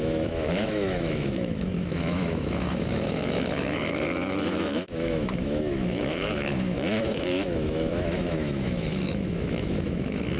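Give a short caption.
Motocross bike engine heard from on board, revving hard and falling back over and over as the rider works the throttle and gears.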